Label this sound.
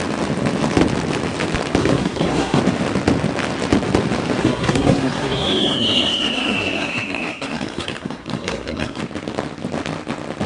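firecrackers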